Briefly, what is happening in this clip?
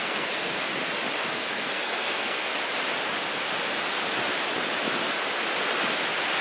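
Heavy ocean surf from a typhoon swell, breaking and rushing, with wind buffeting the microphone.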